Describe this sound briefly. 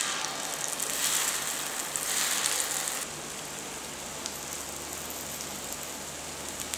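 Oil sizzling and crackling under batter cakes frying in a multi-well hoi krok pan.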